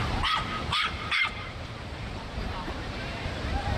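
A small dog yipping four times in quick succession, about half a second apart, in the first second and a half.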